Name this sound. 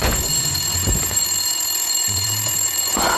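telephone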